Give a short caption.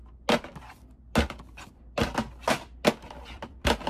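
Plastic DVD cases clacking as a hand flips them over one after another on a wooden surface.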